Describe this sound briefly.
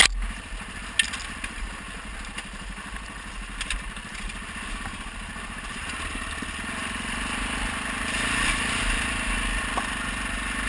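Adventure motorcycle running at low speed over a rough, rocky dirt track, with stones crunching and the bike rattling over the bumps.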